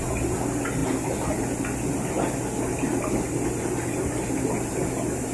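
Aquarium air-lift sponge filter bubbling steadily, with small pops and trickles of bubbles breaking at the water's surface over a low steady hum.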